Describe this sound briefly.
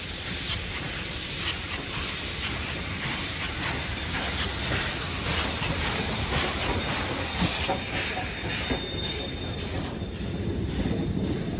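NSWGR 59 class 2-8-2 steam locomotive 5917 pulling into a station platform, hissing steam, with its wheels clicking over the rail joints.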